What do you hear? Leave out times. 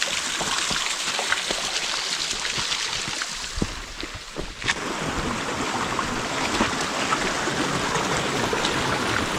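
Steady rushing noise of running water, with scattered light ticks.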